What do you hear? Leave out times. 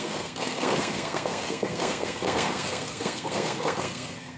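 Plastic snack packets and a thin clear plastic party bag crinkling and rustling as snacks are packed into the bag by hand.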